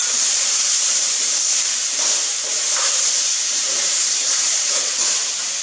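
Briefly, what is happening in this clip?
Hissing and sizzling from a stainless-steel pot on a portable gas stove as food in it is stirred with a metal ladle, with the ladle knocking and scraping against the pot several times.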